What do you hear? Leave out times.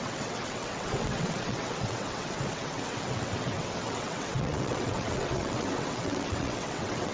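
Steady rain falling, with low rolls of thunder.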